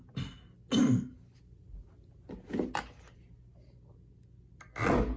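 A person coughing and clearing their throat several times in short, irregular bursts, loudest twice near the end.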